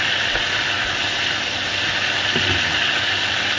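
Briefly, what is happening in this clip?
Eggs frying in a pan of bubbling butter: a steady sizzle.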